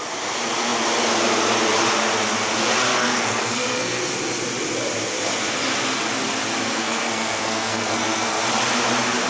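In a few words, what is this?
multirotor drone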